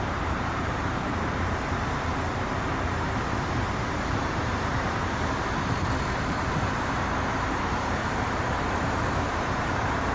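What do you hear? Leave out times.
Steady road noise of a car on the move.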